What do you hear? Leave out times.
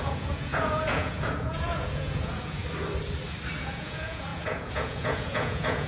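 Compressed-air paint spray gun spraying paint onto a steel excavator bucket.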